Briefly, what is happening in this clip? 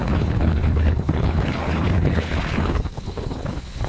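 Hovering 450-size quadcopter heard from its own onboard camera: prop wash buffeting the microphone in a heavy low rush, with a thin steady high whine from the craft.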